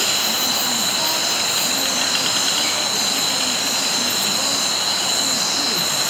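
Night insect chorus: crickets and similar insects trilling in a steady, unbroken high-pitched drone with several pitches layered together.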